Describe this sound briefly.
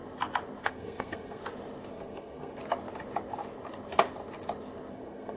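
Keys of Tesoro Lobera gaming keyboards pressed one at a time: about a dozen faint, irregular clicks.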